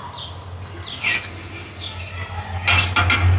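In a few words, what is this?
camping stove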